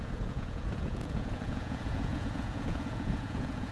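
Harley-Davidson Fat Boy's V-twin engine running at steady road speed, a low even rumble with no shifts or revving.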